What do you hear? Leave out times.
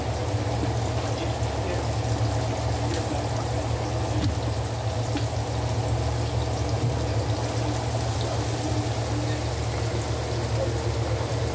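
Coconut-and-flour-coated pork chops deep-frying in a pan of hot oil: steady sizzling and bubbling with scattered small pops.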